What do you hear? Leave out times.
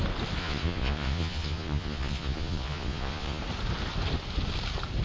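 Wind buffeting the microphone of an action camera mounted on the outside of a pickup truck, a heavy low rumble, as the truck rolls along a dirt trail over packed earth and dry leaves with scattered small clicks.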